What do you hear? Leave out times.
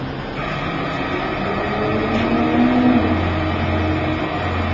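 Automatic sugar-mill roller-arcing welder running.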